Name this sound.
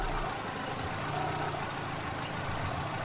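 car engine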